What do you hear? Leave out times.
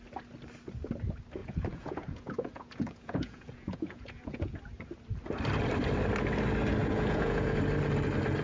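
Scattered knocks and clicks.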